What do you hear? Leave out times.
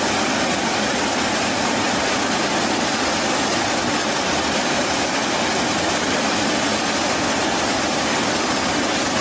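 Small waterfall pouring into a rock pool: a steady rush of falling water.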